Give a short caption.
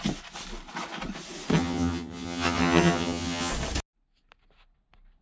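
Cardboard box and foam packing rustling and scraping, with scattered knocks, as a heavy aluminium-cased lithium battery is worked out of its box.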